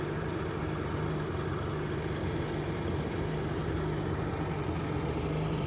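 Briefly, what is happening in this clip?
2002 Sea-Doo GTX DI's Rotax two-stroke twin with direct fuel injection idling steadily, heard close up with the engine compartment open.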